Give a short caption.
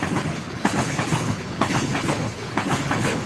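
Freight train of covered hopper cars rolling past, steel wheels clacking over rail joints in a steady rhythm.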